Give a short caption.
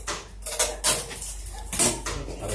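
Irregular clicks, knocks and rustles of hands handling a new Sharp AR-6020 series photocopier's plastic parts and packing pieces.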